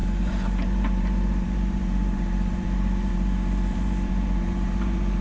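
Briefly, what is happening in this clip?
Mahindra 1626 compact tractor's diesel engine running at a steady speed while it powers the backhoe, with a few faint knocks.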